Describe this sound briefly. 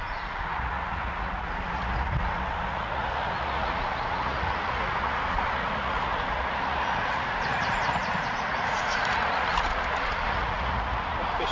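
Steady outdoor background noise with a low rumble, in keeping with traffic on a road running beside the pond.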